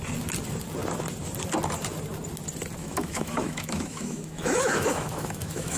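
Zipper of a fabric pencil case being pulled open in a short rasping run about four and a half seconds in, with another brief pull just after. A few sharp clicks of handling come before it.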